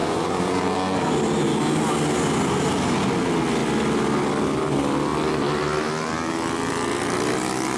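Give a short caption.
Tuned 150cc four-stroke supermoto motorcycle engines revving up and down as the bikes brake and accelerate through corners, several engines overlapping in pitch.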